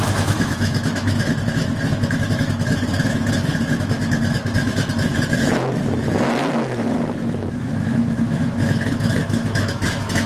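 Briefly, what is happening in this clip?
Ford 514-cubic-inch stroker big-block V8, a bored and stroked 460 breathing through a 3-inch exhaust with Flowmaster mufflers, running steadily at idle.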